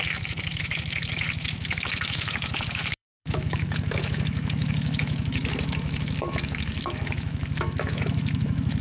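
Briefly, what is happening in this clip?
Meatballs deep-frying in hot oil in an aluminium wok: dense, steady sizzling and crackling of the oil.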